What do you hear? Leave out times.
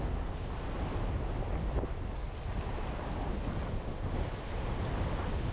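Strong wind buffeting the microphone in a steady low rumble, over choppy water sloshing against a concrete bridge pylon.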